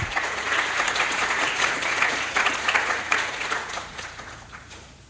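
Audience applauding, many hands clapping together, dying away about five seconds in.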